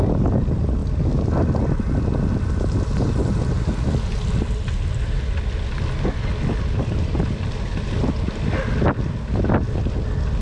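Wind rushing over a bicycle's handlebar-mounted camera microphone while riding along a wet road, a steady low rumble, with scattered knocks and rattles from the bike.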